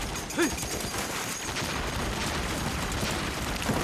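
Heavy, continuous battlefield gunfire: many rifle and machine-gun shots overlapping with no break.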